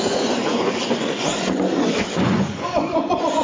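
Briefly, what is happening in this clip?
Radio-controlled monster trucks racing flat out across a hard floor: a continuous whine of motors and gearing with tyre noise.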